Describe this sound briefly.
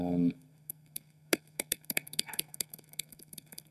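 Typing on a computer keyboard.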